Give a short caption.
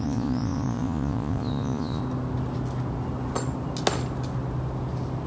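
Outdoor ambience.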